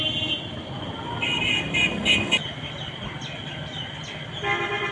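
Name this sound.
vehicle horn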